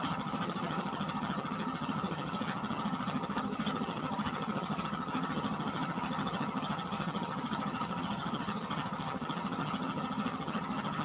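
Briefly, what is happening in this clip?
An engine running steadily at an even pitch, unchanging throughout.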